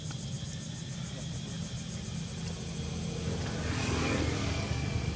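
A motor vehicle passing, its sound swelling up from about halfway through over a steady low rumble.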